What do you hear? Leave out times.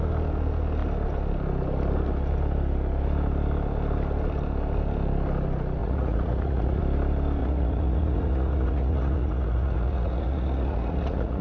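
Motorcycle engine running steadily while riding.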